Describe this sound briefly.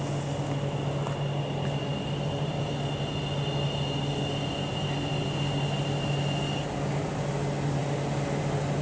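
NS Sprinter electric train pulling in and stopping at a platform over a steady low hum.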